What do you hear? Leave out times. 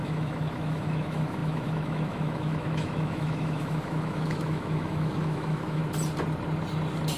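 Nissan Diesel KL-UA452KAN city bus's diesel engine, heard from inside the bus.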